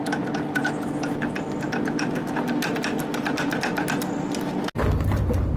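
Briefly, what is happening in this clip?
Carbon air arc gouging rod cutting into a seized steel nut: a loud, harsh crackle from the arc and the air blast, in short bursts with brief breaks, opening a groove to free the nut.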